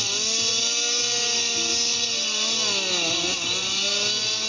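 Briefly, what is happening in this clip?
Two-stroke chainsaw carving a wooden log, its engine pitch rising and falling over and over as it bites into the wood and eases off.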